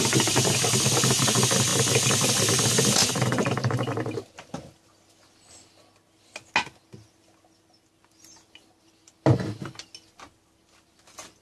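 Electrolux HTK12AA hermetic refrigerator compressor running as an air pump, humming under a dense crackling of air bubbling through the water in the jar. It cuts off about four seconds in, just after a sharp click. Scattered knocks and clicks of plastic tubing being handled follow.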